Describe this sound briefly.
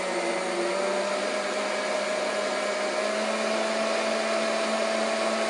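Kenwood stand mixer's electric motor switching on and running, with a steady whine. The speed dial is turned up toward maximum, so the whine rises in pitch in several steps and grows louder.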